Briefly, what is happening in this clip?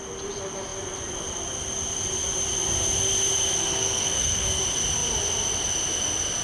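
E5 series Shinkansen train moving slowly along the platform.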